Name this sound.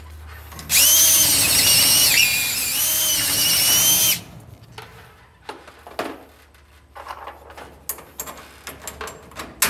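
cordless drill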